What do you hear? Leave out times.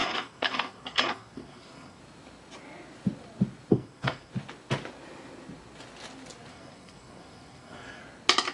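Irregular metal clicks and light knocks as bolts and a metal bracket are handled and fitted while the backrest bar is bolted to the underside of an office chair seat.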